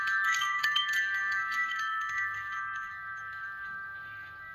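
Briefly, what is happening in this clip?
Wind chimes ringing.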